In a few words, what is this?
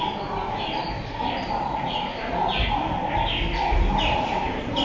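bird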